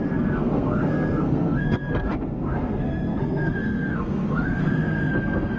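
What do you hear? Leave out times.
Steel roller coaster train running fast along its track, with heavy wind buffeting the microphone.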